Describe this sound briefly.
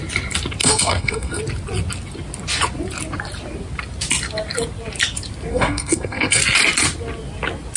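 A person eating snow crab legs close to the microphone: chewing and mouth smacks, with scattered sharp clicks and crackles as the crab meat is picked from the shells by hand.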